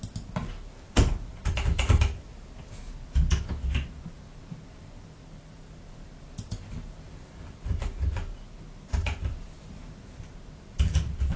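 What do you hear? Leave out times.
Computer keyboard keys and mouse buttons being pressed: irregular, scattered clicks and taps, some with a dull low thud.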